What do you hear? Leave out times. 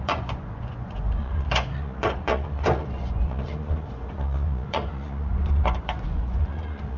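Hand nut driver running nuts down onto threaded studs.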